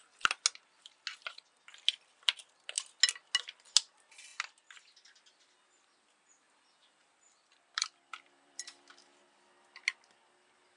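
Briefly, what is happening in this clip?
Clam shells and a wooden spoon clicking and clattering against each other and a ceramic bowl as a dish of clams is handled.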